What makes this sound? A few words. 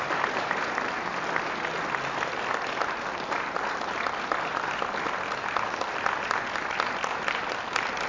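applause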